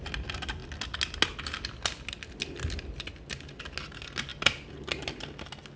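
Plastic parts of a red Stinger Transformers toy clicking and snapping as it is folded by hand from robot into car: a run of irregular, sharp clicks.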